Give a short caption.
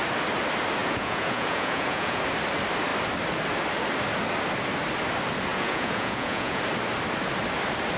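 Flash flood of muddy, debris-laden water rushing across open ground: a loud, steady rushing.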